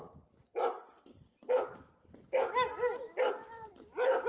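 Dog barking loudly and repeatedly, some single barks and some quick runs of two or three.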